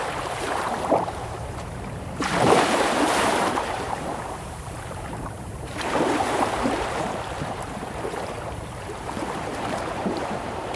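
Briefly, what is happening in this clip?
Sea surf.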